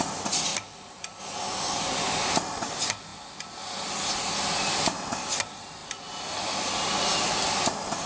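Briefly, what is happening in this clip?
Semi-automatic flat-surface labeling machine running through repeated labeling cycles on plastic bags.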